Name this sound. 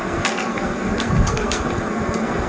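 lipstick case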